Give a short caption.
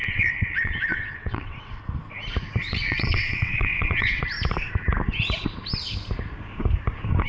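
Many small birds chirping busily, over frequent thumps and scuffs from the jostling walking camera.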